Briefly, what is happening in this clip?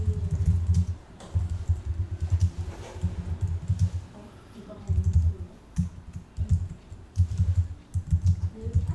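Computer keyboard being typed on in quick runs with short pauses, the keystrokes coming through as dull low thumps.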